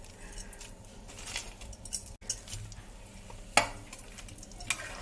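A steel ladle in a steel pan of kadhi, giving a few sharp single clinks against the pan, the clearest about two-thirds of the way in and again near the end.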